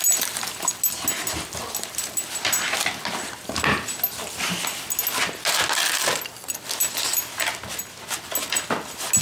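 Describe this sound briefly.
Wrapping paper rustling and tearing, and a plastic wrapper crinkling, as a dog paws and chews at a wrapped pack of dog chews. The noise comes on and off irregularly.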